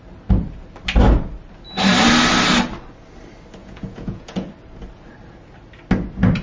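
Cordless drill with a Phillips bit driving a long screw into a wall stud, in one short burst of about a second, with a few sharp clicks before and after it.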